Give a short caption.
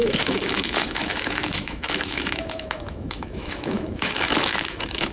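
Clear plastic packing bag crinkling as it is handled and pulled open by hand, with irregular crackles and a few sharper clicks.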